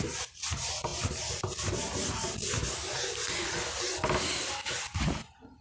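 Rapid scratching and rubbing strokes against a hard writing surface, stopping shortly before a single sharp knock near the end.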